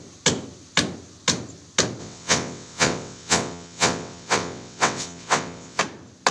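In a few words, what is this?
hammer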